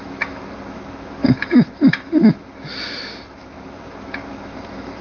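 A person's voice making four short sounds in quick succession, each falling in pitch, followed by a brief breathy exhale.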